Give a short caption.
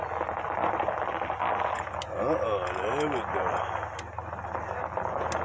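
Scattered metal clicks and knocks of a wrench being worked on a truck wheel's lug nuts, which are stuck tight.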